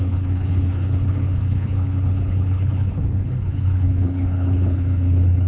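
Pickup truck engine running steadily at low speed, heard from the open truck bed: a steady low drone that gets a little louder near the end.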